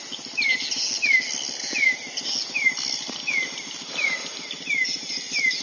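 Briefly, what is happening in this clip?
Night-time outdoor insect chorus: a steady high cricket-like trill.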